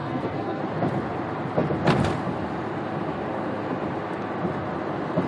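Steady tyre and engine noise inside a car's cabin while driving at highway speed, with one brief knock about two seconds in.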